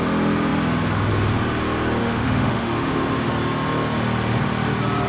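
Handheld power tool running steadily as it cuts into water-damaged ceiling drywall.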